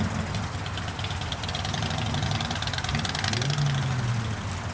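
Car engines running at idle; one engine revs up and back down briefly about three and a half seconds in.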